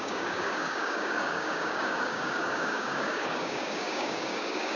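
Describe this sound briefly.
Water spraying onto a big block of green marble, a steady rushing noise.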